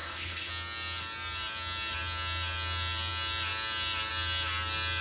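Electric hair clippers buzzing steadily as they cut hair at the back of a man's neck.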